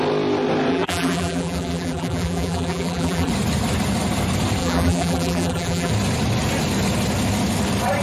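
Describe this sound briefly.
Drag-racing engines run loudly at the starting line.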